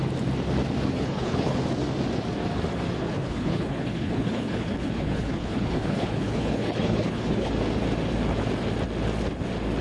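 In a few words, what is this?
outboard motor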